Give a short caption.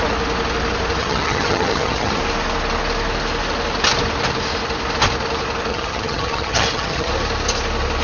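A parked emergency vehicle's engine idling with a steady hum, and several sharp metallic knocks and clanks as a wheeled stretcher is loaded into an ambulance.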